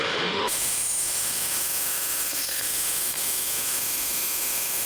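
Nutribullet blender motor running at full speed, whipping milk, ice, protein powder and xanthan gum into a thick fluff: a steady whir with a high whine, changing in tone about a second in as the mix catches, then cutting off abruptly.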